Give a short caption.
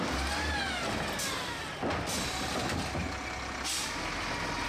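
Refuse truck's engine revved up and down repeatedly in neutral, its pitch rising and falling with each rev over a steady low rumble.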